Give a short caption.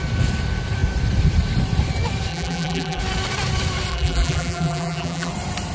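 Brushless electric motor of an Atomik Barbwire XL RC race boat whining as the boat runs at speed out on the water, its pitch drifting slightly. The whine sits over a low rumble of wind on the microphone.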